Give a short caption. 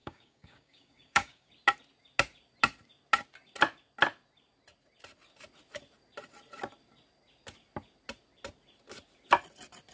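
Repeated sharp chopping strikes of a blade into wood.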